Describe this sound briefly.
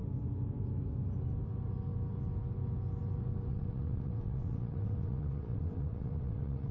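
Vehicle engine running at a steady speed while travelling over lake ice: a constant drone with an even hum and rushing noise, no changes in pitch.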